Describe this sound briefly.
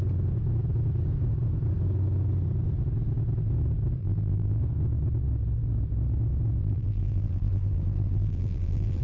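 Chevrolet Camaro V8 with long-tube headers, heard from inside the cabin while driving.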